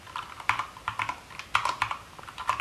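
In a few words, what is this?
keypad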